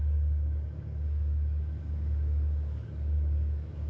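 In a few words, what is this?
engine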